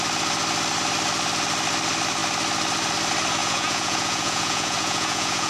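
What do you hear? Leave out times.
The 16.5 HP single-cylinder direct-injection diesel engine of a plastering machine running steadily, with a fast, even knocking beat.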